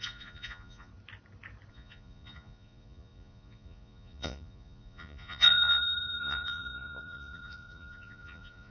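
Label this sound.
call bell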